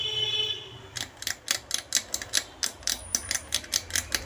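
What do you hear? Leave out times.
Hobby-knife blade scraping across a TV panel circuit board to cut its copper traces.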